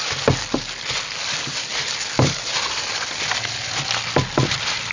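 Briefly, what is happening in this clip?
Raw pork chunks being mixed by a plastic-gloved hand in marinade inside an aluminium pot: wet squishing and rustling of the glove, with several sharp knocks at uneven intervals.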